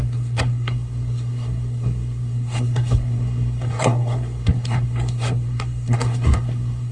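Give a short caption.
Fingertip rubbing clear silicone caulk over the inside of a polycarbonate RC car body: faint rubbing with scattered light clicks as the thin plastic body is handled, over a steady low hum.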